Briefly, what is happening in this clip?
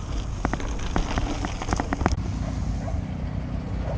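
Bicycle rattling and clicking over a bumpy dry dirt path, with a low rumble of wind and tyre noise.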